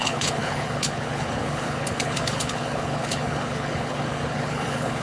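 Light clicks and knocks of plastic parts being handled and set down on a workbench, over a steady low hum.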